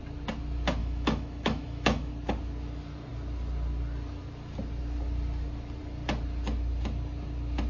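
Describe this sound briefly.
Repeated instep kicks landing on a sheet-metal-clad corner, each a sharp knock.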